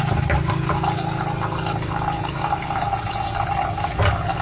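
Old gear oil trickling in a thin, steady stream from a car's rear differential into a drain container, over a steady low hum, with a couple of soft knocks.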